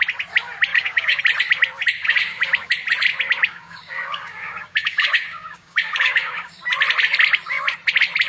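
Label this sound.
quail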